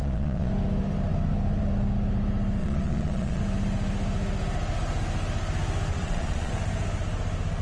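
Chevy Silverado's 6.0-litre V8 held at a fast idle of about 2,000 rpm, running steadily with an even pulse. It still has the noise of a stuck valve, which the owner finds the valve-freeing liquid has not yet cured.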